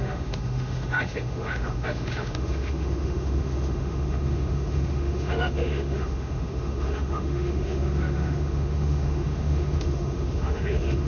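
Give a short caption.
A car driving, heard from inside the cabin.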